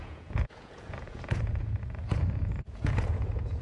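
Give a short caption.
Bare feet stamping and sliding on a wooden dojo floor and karate gi snapping as two karateka step in with techniques.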